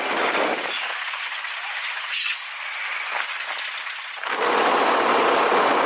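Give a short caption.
AEC Regent III RT double-decker bus passing close with its diesel engine running under load amid street traffic, a whine rising as it accelerates.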